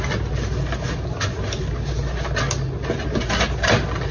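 Clear acetate plastic box crinkling and clicking as gloved hands fold its top closed: a few separate faint clicks, the sharpest one near the end.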